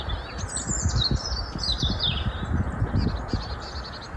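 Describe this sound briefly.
A flock of goldfinches singing in the treetops: many quick high twittering chirps and trills, overlapping and continuous, with other birds mixed in. Low rumbles and thuds sound underneath.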